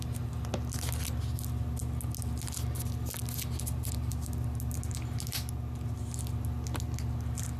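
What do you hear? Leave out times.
Plastic packaging being torn and crinkled off a DVD box set, with many sharp crackles, over a steady low hum.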